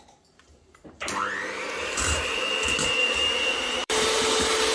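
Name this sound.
hand mixer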